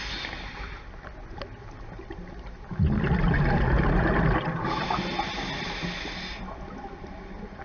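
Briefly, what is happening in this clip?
Scuba diver breathing through a regulator underwater: four breaths, each a rumble of exhaled bubbles together with the regulator's hiss, with quieter pauses between them.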